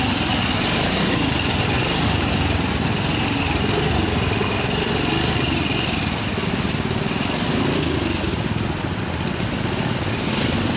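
BSA B40 trials motorcycle's single-cylinder four-stroke engine running as it picks its way up a rocky stream bed, over the steady rush of the stream water.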